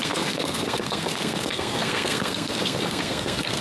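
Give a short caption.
Heavy rain pattering steadily on the tent fabric, a dense patter of fine drops.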